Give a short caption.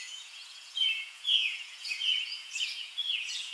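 Birds chirping: a busy, overlapping chatter of short, high chirps, with nothing lower beneath them.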